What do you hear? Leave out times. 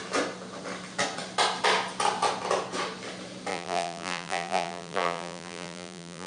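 Scissors cutting a paper plate: a run of irregular short snips, with gaps between cuts, over a faint steady hum.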